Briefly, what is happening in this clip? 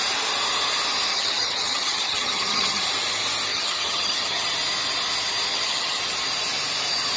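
Electric drill spinning a buffing pad against a plastic headlight lens: a steady motor whine over a rubbing hiss that starts suddenly.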